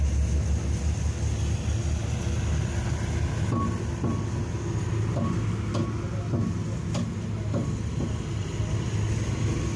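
A butcher's cleaver chopping lamb on a wooden tree-stump block: about eight sharp chops roughly half a second apart, starting about three and a half seconds in, some with a brief metallic ring. A steady low rumble runs underneath.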